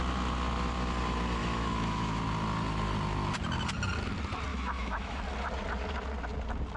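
A quad's engine running on a softening 3D-printed carbon-fibre piston, its pitch slowly falling. About three and a half seconds in come two sharp knocks and the engine note stops as the worn-out piston gives up, leaving a hiss with light ticking.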